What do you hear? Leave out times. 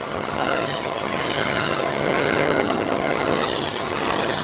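A multi-tone train horn sounds two blasts.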